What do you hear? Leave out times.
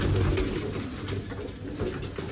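Domestic pigeons cooing in a small loft.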